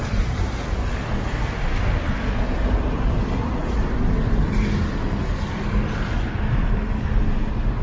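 City traffic on rain-wet streets: cars driving past with tyres hissing on the wet pavement over a steady low rumble of engines.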